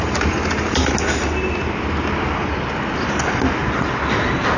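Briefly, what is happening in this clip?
Small electric motor and propeller of a homemade remote-controlled boat running steadily, with scattered sharp clicks and knocks.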